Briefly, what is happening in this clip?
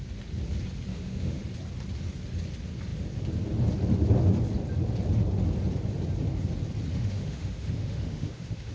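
Rolling thunder following a lightning flash.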